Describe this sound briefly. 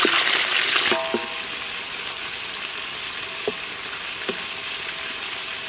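Chicken pieces sizzling in hot oil in a wok as they are stirred with a spatula, with small scrapes and clicks among the hiss.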